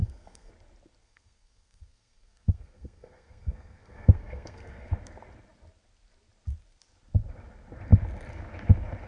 recording for ongoing Debris Ecology project: contact microphone on the found object - a bottle in water